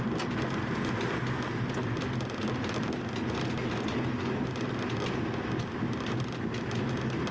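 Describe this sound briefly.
Diesel railbus running along a branch line, heard from the driver's cab: a steady low engine drone under a constant rumble of wheels on the rails, with a few sharp clicks.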